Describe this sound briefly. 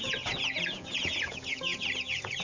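A brood of young laying-hen chicks, about five weeks old, peeping all together: many short, falling chirps overlapping without a break.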